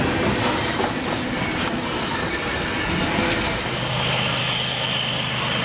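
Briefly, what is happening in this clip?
Freight train running past at close range: a Union Pacific double-stack container train's wheels clatter and knock over the rails.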